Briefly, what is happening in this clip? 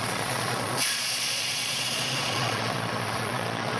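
Fire apparatus engines running steadily at a fire scene.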